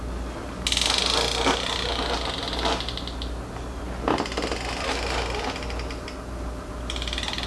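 Rapid mechanical clicking over the low, steady running of a 2020 Harley-Davidson Low Rider S's Milwaukee-Eight 114 V-twin. The clicking comes from a peeling sticker under the belt guard that the drive belt flicks as it passes, a harmless noise rather than a belt fault.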